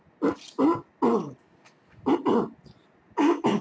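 A man coughing in a fit: three bouts of two or three harsh coughs each, a second or so apart.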